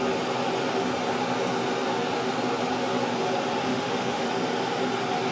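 Steady whir of an air conditioner's fan running: an even hiss with a faint hum underneath, unchanging throughout.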